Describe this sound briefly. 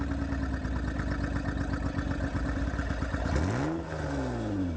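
2006 Honda Pilot's 3.5-litre V6 starting up and running loud with its exhaust pipe missing underneath the car.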